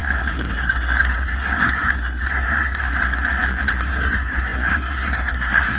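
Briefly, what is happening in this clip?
Off-road race buggy's engine running hard and steady at speed, a constant drone with no let-up as the car races over a dirt course.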